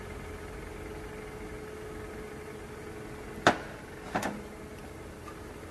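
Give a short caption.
Steady background hum of workshop machinery.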